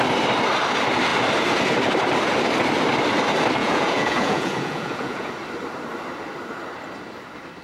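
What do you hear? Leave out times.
Passenger train hauled by a CC 201 diesel-electric locomotive passing at speed.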